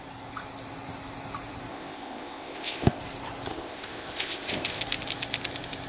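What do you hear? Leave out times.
Pot of instant yukgaejang heating on a gas burner on low heat around a frozen block of soup, with a steady hiss and scattered pops and crackles as the liquid starts to bubble.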